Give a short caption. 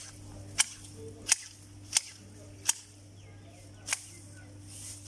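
Manual hedge shears snipping through shrub twigs.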